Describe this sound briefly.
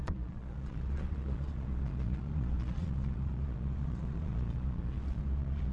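Meat cleaver chopping through crispy roast pork belly onto a thick wooden chopping block.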